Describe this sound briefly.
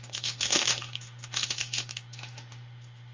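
Foil wrapper of a 2013 Topps Museum Collection card pack being torn open and crumpled.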